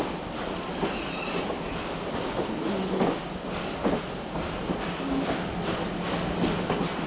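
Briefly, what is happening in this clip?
Riveted steel passenger coach rolling slowly along the track: a continuous rumble under a steady low hum, with irregular clacks and knocks from the wheels and running gear.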